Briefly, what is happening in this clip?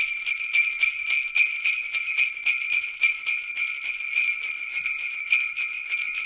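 Sleigh bells jingling continuously, shaken in a quick, even rhythm with a bright, high ring and no other instruments.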